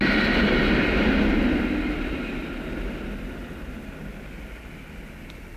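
A tram passing close by: rolling rumble with a steady high-pitched whine, loud at first and fading away over several seconds.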